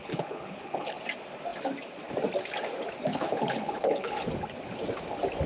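Small waves lapping and slapping against the aluminium hull of a small boat. The knocks come irregularly, with one louder slap about three and a half seconds in.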